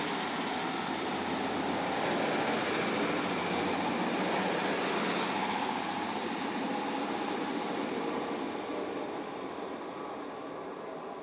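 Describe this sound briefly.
GWR Class 150 Sprinter diesel multiple unit running along the platform, its underfloor diesel engines and wheels on the rails.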